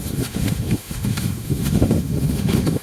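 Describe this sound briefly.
Wind buffeting the microphone, a loud, uneven low rumble.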